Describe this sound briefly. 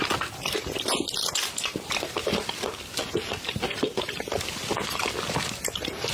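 Close-miked crackling and snapping of large prawn shells as they are peeled apart by hand, mixed with bites and chewing.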